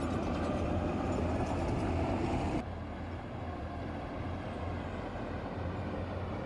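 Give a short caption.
Heavy diesel earthmoving machinery running under load, its engine pitch slowly rising and falling.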